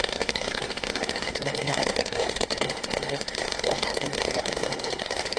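Engine of a large radio-controlled twin-engine scale model plane running steadily on the ground, a fast, even buzz with no let-up.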